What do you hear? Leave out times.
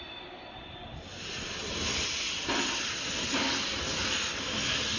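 Württemberg T3 steam tank locomotive at work, first faint and distant.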